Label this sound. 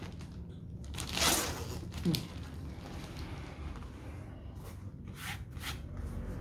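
plastic bag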